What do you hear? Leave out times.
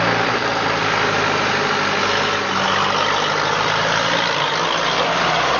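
Engine of a UMM off-road 4x4 running at low revs while the vehicle crawls slowly over rocks, its note rising and falling a little with the throttle.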